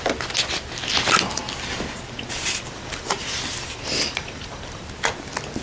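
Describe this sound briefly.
Papers rustling and being handled, with scattered sharp clicks and taps at irregular intervals, as a document is marked as an exhibit.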